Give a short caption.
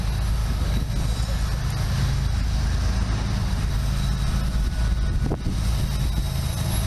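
Diesel locomotive approaching: a steady low engine rumble.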